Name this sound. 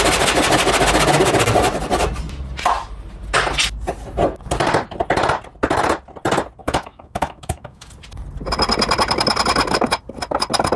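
trim router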